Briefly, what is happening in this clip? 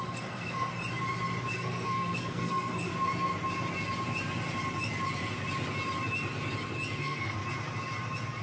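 Jet HBS-1018W horizontal bandsaw running, its 2 HP single-phase motor humming steadily under a constant high squeal from the blade, which runs without coolant and so squeaks.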